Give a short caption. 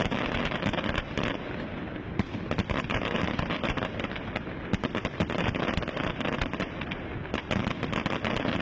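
Aerial fireworks display.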